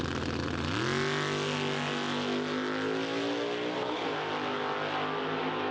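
Drag cars launching off the starting line, one a Fox-body Mustang notchback: engines held steady on the line, then about a second in they jump sharply in pitch and climb as the cars pull away down the strip, with a drop in pitch from a gear shift about four seconds in.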